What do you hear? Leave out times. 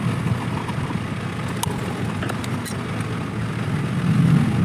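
Steady low background rumble that swells now and then, with a few light clicks and taps from handling the iron.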